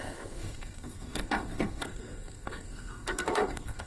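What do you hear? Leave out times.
Hand screwdriver driving screws with star washers through a metal antenna mount into the truck's tailgate edge: irregular clicks and scrapes of metal on metal.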